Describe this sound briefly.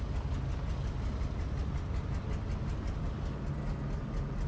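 Crawler excavator's diesel engine running steadily at close range, a low drone, as the boom and bucket swing.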